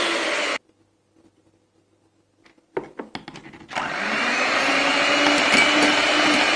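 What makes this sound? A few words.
electric mixer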